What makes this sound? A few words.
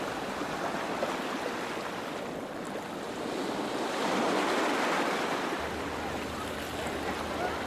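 ocean waves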